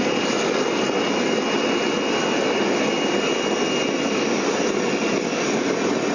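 Homebuilt backyard jet engine running steadily with a loud roar, flame streaming from its exhaust. A thin high whine rides over the roar and fades out about four and a half seconds in.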